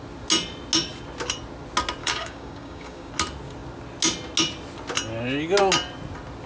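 Half-inch-drive click-type torque wrench clicking over on car lug nuts: sharp metallic clicks, mostly in pairs about half a second apart, twice loudly, with a few fainter ones between. Each click means the wrench has reached its set torque of 80 ft-lb.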